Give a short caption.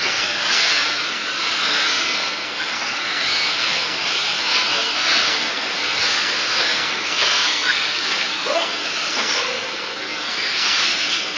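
Electric 1/8-scale RC buggies racing: a steady hiss of tyres and electric motors.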